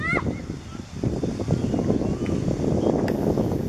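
Young footballers shouting high-pitched calls on the pitch over steady outdoor noise, the loudest calls about a second in; a sharp knock near the end, a player striking the ball with a shot.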